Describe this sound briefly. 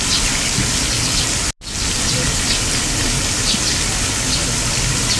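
Steady outdoor noise: an even hiss with many faint, scattered ticks.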